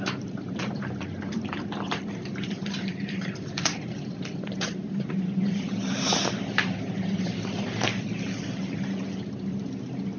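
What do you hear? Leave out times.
Thin vinyl of a deflated pool float crinkling and rustling in short irregular bursts as it is handled and spread out, over a steady low hum.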